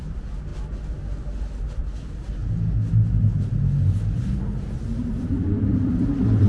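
A motor vehicle's engine running close by over low street rumble, growing louder about two seconds in and rising in pitch near the end as it speeds up.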